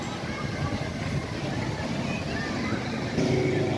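A motor vehicle engine running with a steady low hum, growing louder near the end.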